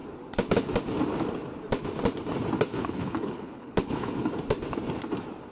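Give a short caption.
Aerial fireworks display.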